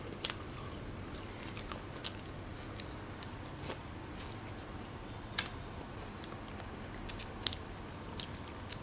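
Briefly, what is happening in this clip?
Close-miked eating: chewing, biting and crunching of snack food such as french fries.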